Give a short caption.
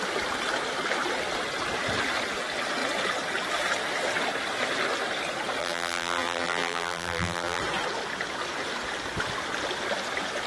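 Small taiga stream running: a steady, even rush of flowing water.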